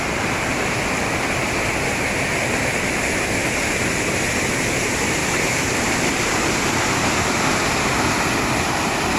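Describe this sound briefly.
Small rain-swollen stream rushing and splashing over rocks: a steady, unbroken wash of water noise.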